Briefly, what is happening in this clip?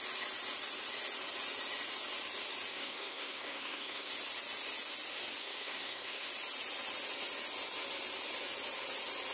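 Bench circular saw, belt-driven by a 24 hp diesel engine, ripping a palm log lengthwise: a loud, steady mix of engine and cutting blade.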